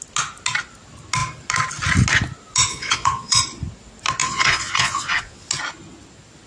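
Metal spoon stirring thick custard in a glass bowl, making irregular sharp clicks and short scrapes against the glass along with wet stirring sounds.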